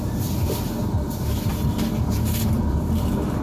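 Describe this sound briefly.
Steady low rumble of a car heard from inside the cabin while driving, engine and road noise with a faint hum.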